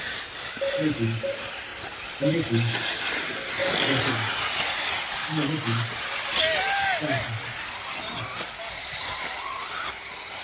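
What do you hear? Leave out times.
Off-road RC buggies running around a dirt race track, a steady noisy background with a few brief rising and falling whines.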